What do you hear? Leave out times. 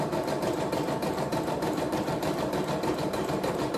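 CNY E960 computerized embroidery machine stitching a design, its needle running in a fast, even rattle.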